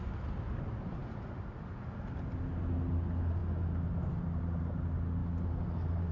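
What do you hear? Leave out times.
Steady rumble of traffic on a bridge.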